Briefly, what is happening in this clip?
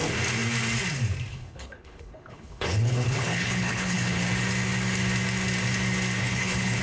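Countertop blender mixing a thick ice-cream protein shake.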